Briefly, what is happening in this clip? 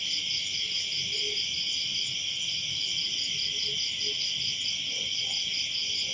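Night chorus of crickets, a steady high-pitched trilling with a fast pulse.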